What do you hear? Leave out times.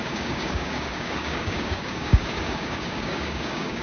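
Steady hiss of rain falling.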